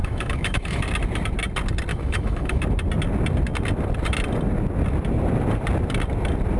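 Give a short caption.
Strong gusting wind buffeting the action camera's microphone.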